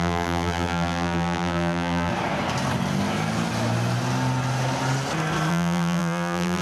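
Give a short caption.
Alvis Striker tracked armoured vehicle's engine running as it drives past, its engine note shifting up in pitch several times.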